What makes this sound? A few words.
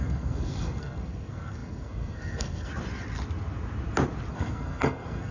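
knife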